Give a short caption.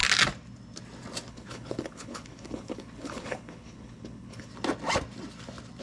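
Handling noise from a small plastic battery charger with its leads and little LiPo packs plugged in.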